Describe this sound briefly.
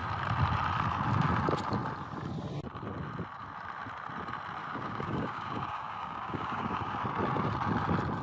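Motorised wooden model car driving on rough asphalt: a small electric motor's steady whir with the crackle of its wheels rolling over the grit.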